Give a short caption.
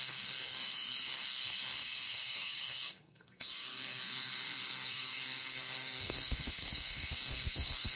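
Coil tattoo machine buzzing steadily as the needle runs over skin.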